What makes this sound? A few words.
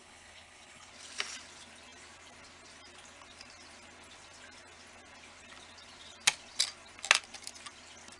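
craft tools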